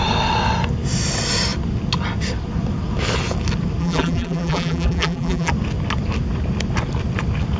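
Raw lettuce leaves crunched while being eaten, heard as a run of sharp, irregular crackles for several seconds after a couple of short noisy sounds at the start, over a steady low rumble.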